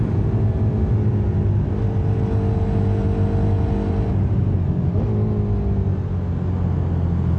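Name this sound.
motorcycle engine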